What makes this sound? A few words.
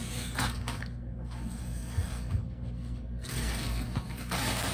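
voice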